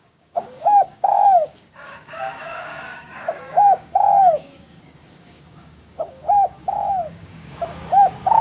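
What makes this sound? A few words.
dove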